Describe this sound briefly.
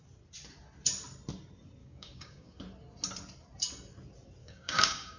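A series of irregular sharp clicks and knocks.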